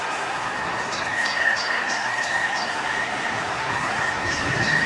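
A bird chirping repeatedly, with short calls that fall in pitch, about two to three a second, in two bouts. A steady high-pitched tone and faint rustling run underneath.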